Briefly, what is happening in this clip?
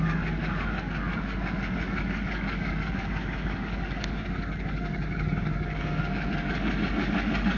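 WDM-3D diesel locomotive approaching with its engine running steadily, a low, even drone.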